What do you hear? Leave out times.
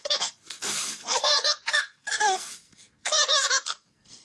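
Two babies laughing one after the other in quick repeated bursts of laughter.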